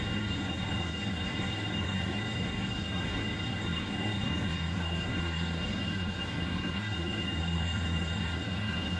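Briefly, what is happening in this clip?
Steady drone of an aircraft's engine, heard from on board, with several high steady whining tones over a heavy low rumble.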